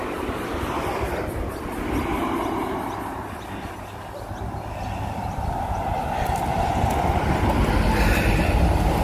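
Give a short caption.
Road traffic noise.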